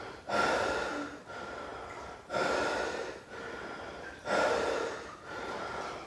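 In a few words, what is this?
breathing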